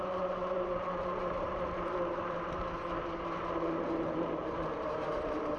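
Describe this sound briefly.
Zugo electric bike riding at speed.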